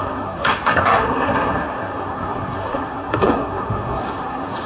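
A few short knocks and clatters of cookware and utensils being handled, the loudest about a second in and another a little past three seconds, over a faint steady hum.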